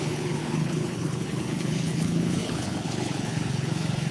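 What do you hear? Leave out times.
A motor vehicle's engine running steadily in the background.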